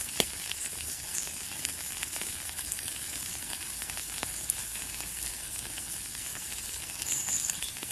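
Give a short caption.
Steady rain falling: an even hiss full of fine ticks from the drops.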